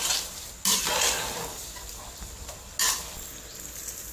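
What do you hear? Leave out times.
A metal ladle stirring grated carrots for gajar ka halwa in a large aluminium pot, with sharp knocks and scrapes of the ladle against the pot.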